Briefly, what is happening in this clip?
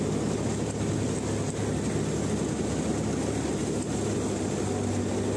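Combine harvester running at work while its unloading auger discharges threshed grain into a tractor trolley: a loud, steady engine-and-machinery noise with grain pouring.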